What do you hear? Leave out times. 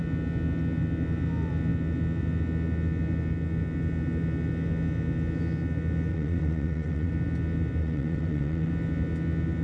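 Steady cabin drone of an airliner climbing after takeoff: engine and airflow noise with a strong low hum and a few steady high whining tones.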